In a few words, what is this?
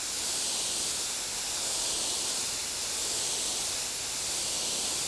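spray gun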